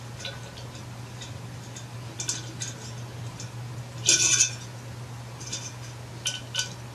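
Light metallic clicks and a short clatter about four seconds in, from a small hand tool and fingers working on a blower's sheet-metal squirrel-cage fan wheel as it is tightened down on the motor shaft. A steady low hum runs underneath.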